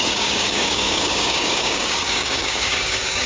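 Angle grinder with a cut-off wheel cutting steel around the welded joint of a truck axle spindle, a steady grinding hiss with a high whine over it, to free the spindle from the axle housing. It cuts off suddenly near the end.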